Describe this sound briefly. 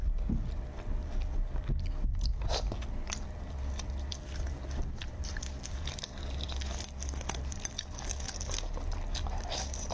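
Close-miked ASMR eating sounds: the shells of large red shrimp crackling and tearing as they are peeled apart by hand, mixed with biting and chewing, many small clicks and crackles throughout.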